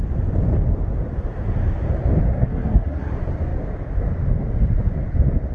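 Wind buffeting the microphone, heavy and gusty, over the wash of waves breaking on a rocky shore.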